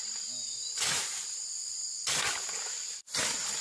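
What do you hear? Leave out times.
Steady high chirring of crickets.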